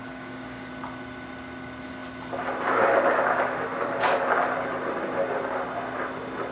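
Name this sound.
cat toy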